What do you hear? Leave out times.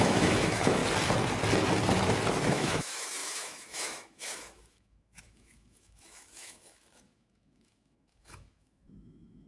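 Plastic bag crinkling and rustling as potato wedges are shaken in it to coat them with corn flour.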